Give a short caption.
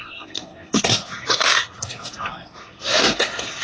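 Cardboard speaker box handled on a counter: irregular rustling and scraping of the card.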